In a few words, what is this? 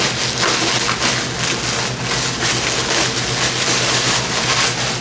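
plastic bag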